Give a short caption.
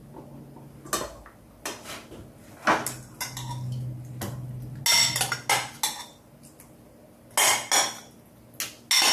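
A spoon clinking, tapping and scraping against a metal loaf pan and a sauce bowl as tomato sauce is spooned in and spread.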